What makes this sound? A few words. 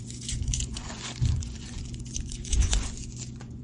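plastic wrap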